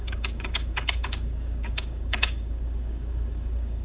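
About a dozen quick plastic key presses on a calculator as sums are tapped in: a fast run of clicks, a short pause, then a few more before they stop halfway through.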